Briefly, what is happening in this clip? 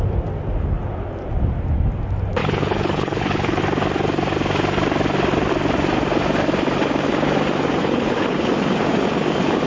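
Sikorsky CH-53E Super Stallion heavy-lift helicopter running close by: a loud, steady rotor and turbine noise with a faint high whine, changing abruptly several times as the shots cut.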